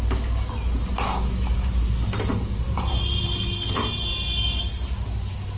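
Wooden spatula stirring a dry masala vegetable mix of cauliflower, potato and peas in a nonstick kadai, with a handful of light knocks and scrapes against the pan over a steady low hum. A faint high steady tone sounds for about two seconds in the middle.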